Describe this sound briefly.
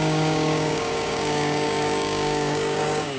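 Small two-stroke brush cutter engine, a Mitsubishi TB23, pull-started with a few quick tugs.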